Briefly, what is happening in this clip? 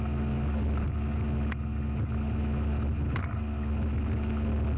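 Boat engine running steadily under way, very loud from on board, a deep even drone with a steady hum above it.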